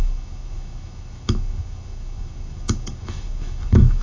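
Three sharp clicks or knocks spaced over a few seconds, the loudest near the end, over a faint steady hum.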